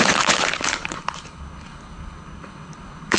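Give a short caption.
Plastic snack bag of sesame crackers crinkling as it is handled.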